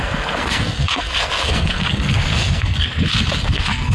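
A hooked walleye splashing and thrashing in shallow water as it is landed at the river's edge. Scattered small splashes and rustles run through it.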